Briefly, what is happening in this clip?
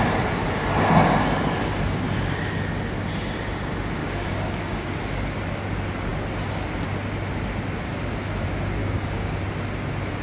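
Moscow Metro train running on the station track.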